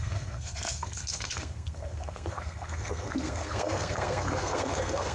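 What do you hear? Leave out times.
Legs wading through a shallow river: water splashing and swishing continuously as it is pushed aside with each stride.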